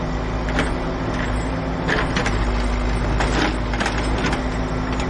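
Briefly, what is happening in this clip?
Road roller's engine running steadily as its steel drum rolls forward over fresh asphalt, with a deep rumble and scattered crackling and crunching from the material under the drum.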